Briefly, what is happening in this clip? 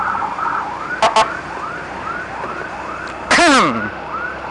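Emergency sirens from an ambulance and its motorcycle escort.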